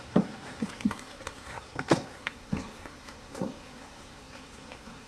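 Scattered kitchen knocks and clicks as whole raw chickens are handled in a steel bowl. The loudest knock comes about two seconds in.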